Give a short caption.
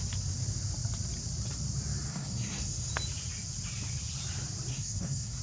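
Steady high-pitched insect chorus, a continuous buzz of crickets or similar insects, over a low steady rumble.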